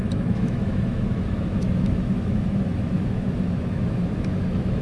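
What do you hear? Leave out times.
A steady low machine drone runs without change, with a few faint metallic clicks and taps from hand tools during valve lash adjustment.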